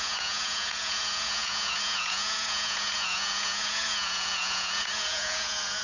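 Battery-powered motor of a ONECAM Gravity electric pepper grinder running steadily, grinding black peppercorns on the fine setting, with a few sharp clicks. It cuts off near the end as the grinder is tipped upright, which stops its gravity switch.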